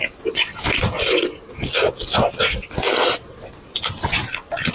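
Close-miked chewing and biting into a braised beef trotter, full of tendons: irregular clicks and smacks of the mouth working the meat, several a second, the loudest about a second in and again near three seconds.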